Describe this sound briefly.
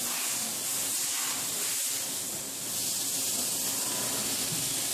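Steady loud hiss over a steady low hum of running machinery.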